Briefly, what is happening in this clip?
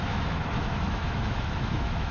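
Steady road and traffic noise from a moving vehicle, an even low rumble with a hiss that does not change.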